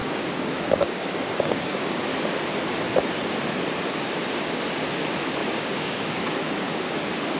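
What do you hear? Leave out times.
Waterfall rushing steadily, an even hiss of falling water.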